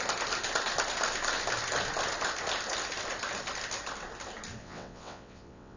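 Audience applauding, a dense patter of many hands that dies away about four and a half to five and a half seconds in.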